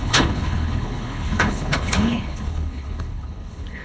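Wrought-iron entrance gate being opened: one sharp metallic click from its lock, then two lighter clicks just over a second later as the gate comes open.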